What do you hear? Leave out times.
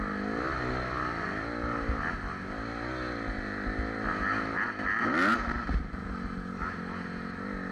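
Honda CRF150R dirt bike's single-cylinder four-stroke engine riding along, revving up and down again and again with the throttle.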